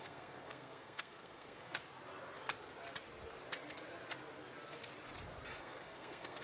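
Poker chips clicking as a player handles his chip stack: sharp, separate clicks at irregular half-second to one-second gaps over a low room murmur.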